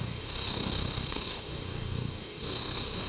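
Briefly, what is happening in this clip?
Domestic tabby cat purring steadily while dozing, close to the microphone.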